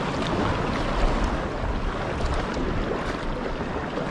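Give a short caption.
Water splashing and lapping around a sea kayak as it is paddled over calm sea.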